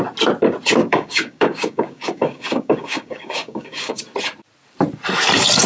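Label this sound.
hand plane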